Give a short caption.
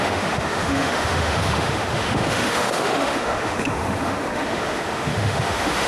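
Small waves washing in over a sandy beach, with wind buffeting the microphone.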